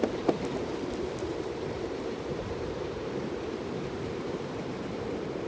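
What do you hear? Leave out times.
Longboard wheels rolling on an asphalt path, a steady rumble.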